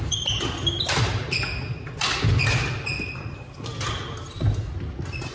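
Badminton rally: sharp racket hits on the shuttlecock, several over a few seconds, with short high squeaks of court shoes on the hardwood floor.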